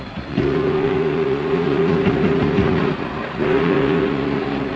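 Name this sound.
horn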